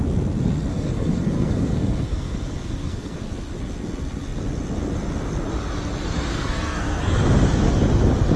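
Wind rushing over the microphone of a camera on a bicycle rolling fast downhill, a steady low rumble that grows louder and brighter near the end.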